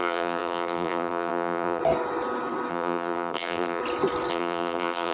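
Water poured from a clay cup into a pot of curry gravy, splashing and trickling into the liquid, with one sharp knock about one and a half seconds in.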